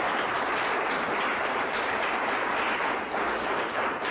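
Audience applauding: a dense patter of many hands clapping, easing off near the end.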